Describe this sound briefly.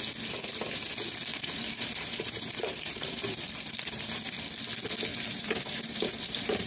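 Sliced pointed gourd sizzling as it stir-fries in hot oil in a steel pan, with a steel spatula scraping and clicking against the pan as it is turned.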